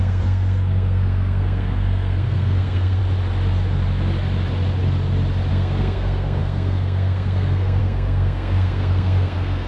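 Sport-fishing boat's engine running steadily at trolling speed, a low hum, under the rushing of the prop wash and wind across the microphone.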